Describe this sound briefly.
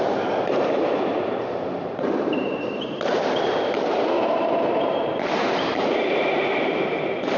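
Pelota ball struck back and forth in a rally on an indoor frontón.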